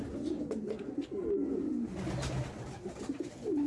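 A flock of domestic pigeons cooing together in their loft, many low coos overlapping without a break, with a few sharp clicks mixed in.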